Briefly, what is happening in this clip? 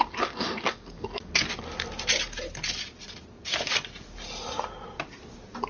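Close-miked eating sounds: wet chewing and slurping of tteokbokki, chewy rice cakes in a thick spicy sauce, with clicks of chopsticks and a spoon against the dishes.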